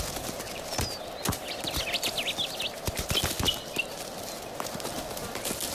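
Oogpister beetle's footsteps: light, irregular taps as it walks over gravelly ground, with a few short high chirps in the middle.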